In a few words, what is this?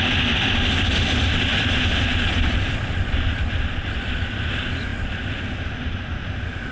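wind noise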